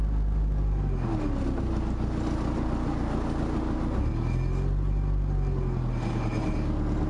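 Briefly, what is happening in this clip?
Narrowboat's diesel engine running steadily under way at low speed.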